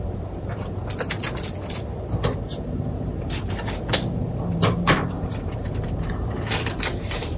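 Trading cards being handled and set down on a playmat, and a booster pack being cut open with scissors: a string of faint clicks, snips and wrapper crinkles, busiest a few seconds in.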